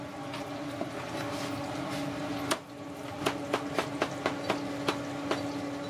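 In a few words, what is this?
knife chopping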